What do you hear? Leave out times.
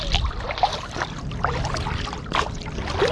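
Kayak paddle blades dipping and pulling through the water in a steady rhythm of strokes, with water trickling and dripping off the blades between them.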